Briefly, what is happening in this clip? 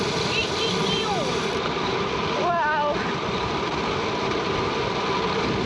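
Strong wind noise on the camera's microphone during a fast bicycle descent.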